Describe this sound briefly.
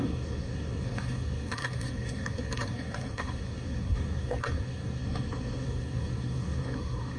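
Cookware and utensils being handled: scattered clicks and knocks, some with a short ring.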